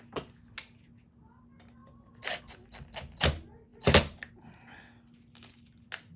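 Tools and small metal wiring parts being handled on a workbench: a string of separate sharp clicks and knocks, the loudest a little over three and a half seconds in.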